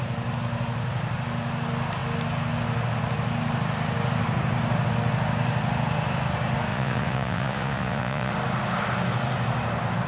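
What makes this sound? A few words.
ambient hum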